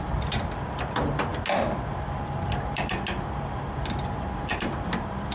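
A few sharp metallic clinks and knocks, the loudest about one and a half seconds in and quick pairs or triples near the middle and end, over a steady low hum.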